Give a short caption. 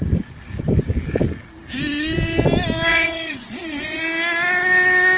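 Small nitro engine of an HPI Savage RC monster truck revving up and down as it is driven.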